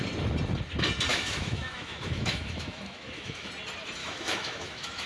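Passenger coaches rolling slowly past, their wheels clacking over rail joints at uneven intervals above a low rumble that eases about halfway through.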